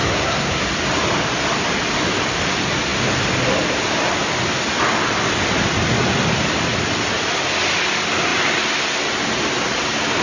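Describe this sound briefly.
High-pressure spray wand of a self-service car wash blasting water onto a foamed car's bodywork: a steady hissing rush that swells and eases a little as the jet moves over the car.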